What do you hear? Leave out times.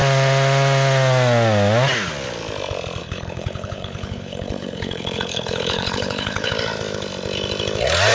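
Gas chainsaw cutting into a standing tree trunk, its engine pitch wavering as the chain bogs and recovers in the wood.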